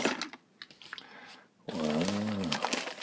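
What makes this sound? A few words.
plastic bag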